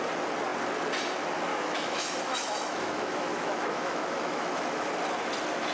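Lead cathode casting machine running: a loud, steady mechanical din with a faint hum, and a few short sharp clicks, several of them close together near the middle.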